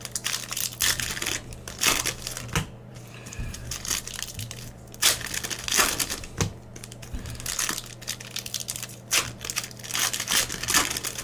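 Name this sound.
card pack wrapper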